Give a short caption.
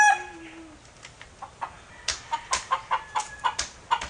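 Gamecocks clucking in a run of short, repeated calls.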